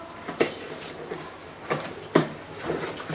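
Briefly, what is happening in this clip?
Cardboard parcel box being opened by hand.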